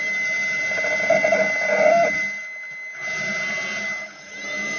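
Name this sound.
thruster motor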